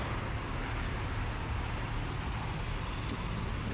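Steady outdoor road traffic noise, an even hiss with a low rumble and no distinct events.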